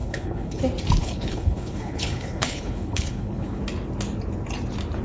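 A dog mouthing and chewing a crispy dehydrated sweet potato treat, picking it up and spitting it back onto a hardwood floor: scattered soft clicks and smacks with a few low thumps.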